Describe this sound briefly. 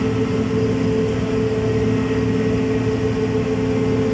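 Diesel engine of a mobile crane running steadily.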